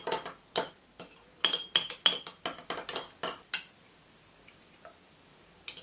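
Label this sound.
spoon and glass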